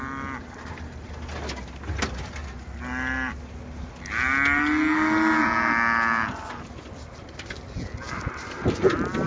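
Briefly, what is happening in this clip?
A herd of beef cattle mooing.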